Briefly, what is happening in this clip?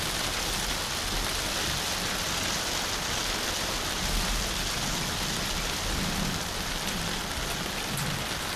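Steady, heavy rain falling in a dense hiss.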